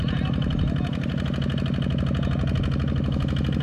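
Kubota RT155 walking tractor's single-cylinder diesel engine running steadily under load as the machine works through deep mud, with a rapid, even beat of firing pulses.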